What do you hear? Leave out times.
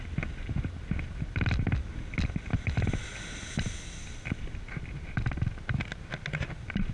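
Strong wind buffeting the camera microphone on a ferry's open deck.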